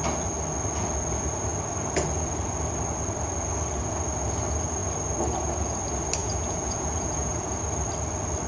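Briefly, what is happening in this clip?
Steady room noise: a low rumble with a constant high-pitched whine, broken by a few faint clicks.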